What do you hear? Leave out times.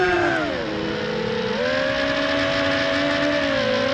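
FPV quadcopter's electric motors whining, the pitch shifting with the throttle.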